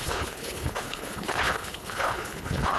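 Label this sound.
footsteps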